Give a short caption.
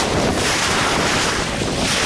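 Wind buffeting the microphone over small surf breaking and washing up the beach, a loud rushing noise that swells and eases irregularly.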